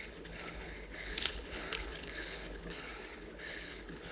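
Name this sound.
breathing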